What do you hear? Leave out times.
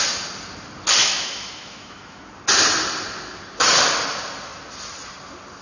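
A badminton racket swung hard at a plastic bag.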